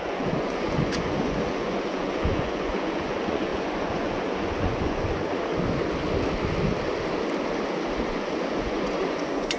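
Shallow river running fast over rocky riffles: a steady rush of water. Gusts of wind buffet the microphone underneath.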